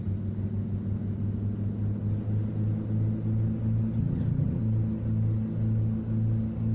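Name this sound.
airplane engine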